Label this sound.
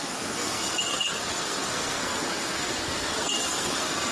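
waterfall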